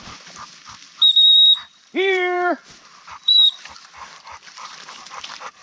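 Dog training whistle blown twice: a steady high blast of about half a second a little over a second in, then a short blast about two seconds later. It is the recall signal calling a dog back to the handler.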